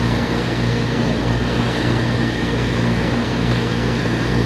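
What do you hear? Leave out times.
Steady mechanical room hum, like a running air conditioner.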